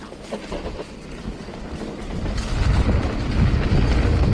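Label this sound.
wind noise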